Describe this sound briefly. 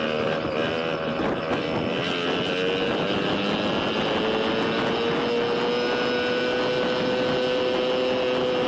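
Pit bike's small single-cylinder engine running under way, its pitch rising and falling with the throttle, with wind on the microphone.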